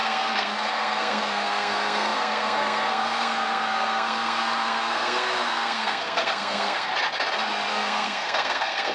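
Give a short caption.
Volvo 740 rally car's engine pulling hard under full throttle, heard from inside the cabin.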